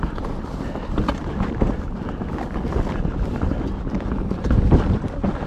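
Mountain bike riding over a dirt forest singletrack: steady tyre and rolling rumble with frequent knocks and rattles as the bike goes over roots and stones, heaviest about four and a half seconds in.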